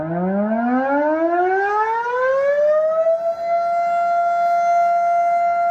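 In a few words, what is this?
warning siren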